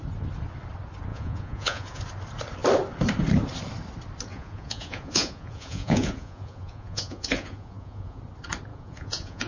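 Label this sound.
circuit breaker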